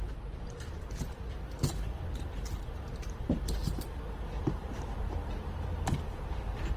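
Small metal and plastic parts of a dismantled brush-cutter carburetor clicking and tapping as they are handled and set down on a towel: a few separate light clicks over a faint steady hum.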